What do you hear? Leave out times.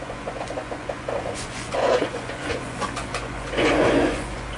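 Hard plastic model-kit parts being handled and pegged together, with scattered sharp clicks and light rattling.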